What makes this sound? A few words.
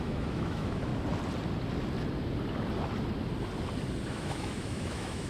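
floodwater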